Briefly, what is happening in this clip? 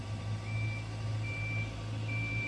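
Diesel engine of a Caterpillar tracked excavator running steadily under working load.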